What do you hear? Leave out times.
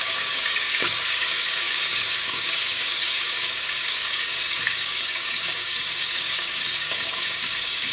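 Dalagang bukid (fusilier fish) frying in hot oil in a wok.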